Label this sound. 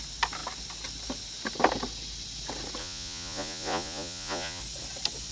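insects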